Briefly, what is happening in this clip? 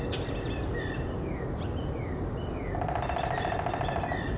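Hairy woodpecker drumming on a dead tree trunk.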